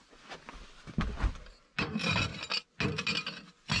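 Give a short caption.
Bricks being handled and laid on a small brick stove: repeated knocks and clinks of brick against brick, with scraping as bricks and a flat stove-top plate are slid into place.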